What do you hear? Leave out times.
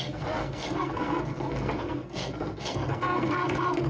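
Cricut Maker cutting machine running a cut: its motors whir and hum steadily as the blade carriage and mat shuttle back and forth.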